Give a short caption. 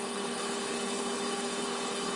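Steady electrical hum with several fixed tones over a constant hiss, unchanging throughout; no other sound stands out.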